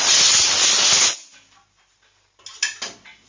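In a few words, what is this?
spray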